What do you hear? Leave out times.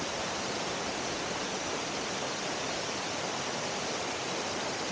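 Waterfall.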